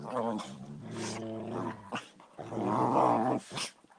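Dogs play-fighting, growling in long low rumbles, with a louder growl about three seconds in.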